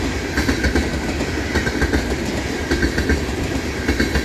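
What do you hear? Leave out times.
Tank cars of a CSX freight train rolling past: a steady rumble with a rhythmic clickety-clack of wheels over the rail joints.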